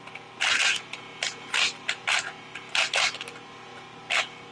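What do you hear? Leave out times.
V-Cube 2 plastic 2x2x2 puzzle cube being turned by hand, its layers snapping into place with sharp clacks at an irregular pace, a dozen or more of them.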